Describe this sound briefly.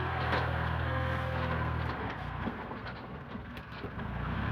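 Kubota compact tractor's diesel engine running hard while the tractor pushes soil with its front blade, the engine note dipping and recovering a few times.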